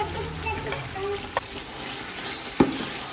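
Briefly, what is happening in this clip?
Fried onions, chopped tomatoes and green chillies sizzling in hot oil in an aluminium pot as a wooden spoon stirs them, with a few sharp knocks of the spoon against the pot.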